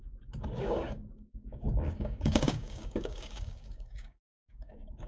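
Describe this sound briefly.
Trading cards and foil packs being handled: irregular scrapes, rustling and light clicks.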